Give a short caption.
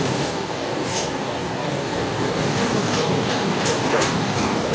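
Borewell service truck with its pipe reel: a steady machine noise with light, irregular clicks and knocks running under it.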